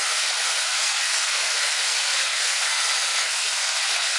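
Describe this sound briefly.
Water cascading down an artificial rock waterfall: a steady, even rush of falling and splashing water.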